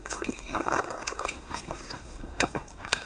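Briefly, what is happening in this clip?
Close-up chewing of a sticky glutinous rice dumpling (zongzi): wet, sticky mouth clicks and smacks come irregularly throughout as she bites and chews.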